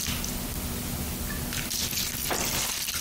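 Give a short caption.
Water poured from a plastic pitcher onto dirt, sand and rocks in a plastic tray, heard as a faint splashing trickle.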